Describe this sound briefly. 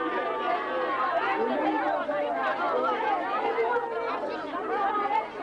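A close crowd of people chattering and talking over one another without a break, heard through an old camcorder tape's dull, thin sound with a steady low hum beneath.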